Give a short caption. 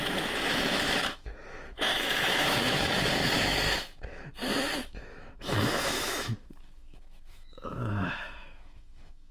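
A person breathing hard through a sneezing fit: a run of long, noisy, breathy gasps and exhales that come one after another.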